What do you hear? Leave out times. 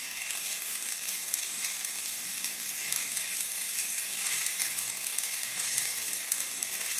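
Stick-welding (SMAW) arc crackling and sizzling steadily during a hot pass on 6-inch schedule 80 pipe.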